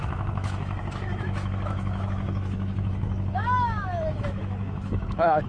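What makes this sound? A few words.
engine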